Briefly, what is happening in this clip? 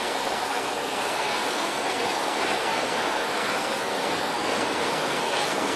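Model (RC) jet turbine engine running steadily on a test stand: a loud, even rush of exhaust noise with a faint thin high whine.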